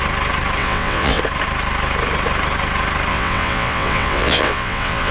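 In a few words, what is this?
post driver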